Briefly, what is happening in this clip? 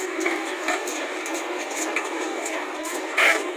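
JCB backhoe loader working, its diesel engine running steadily as the rear arm digs soil and swings to dump it into a tractor trolley. A few sharp metallic clanks and rattles from the bucket and arm stand out over the engine.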